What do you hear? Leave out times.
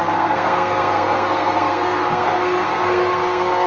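Braun immersion blender running steadily, its blade churning an egg-and-milk mixture in a plastic jug.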